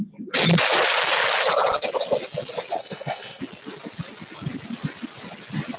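A group of schoolchildren applauding, starting about half a second in: loud for a second and a half, then dropping to a quieter, patchy clapping.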